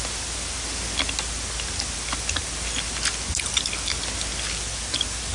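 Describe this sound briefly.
A person chewing and biting a snack, heard as scattered small clicks.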